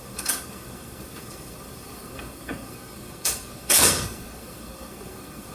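A room door being opened with a few light clicks, then about three and a half seconds in it shuts with one loud thump.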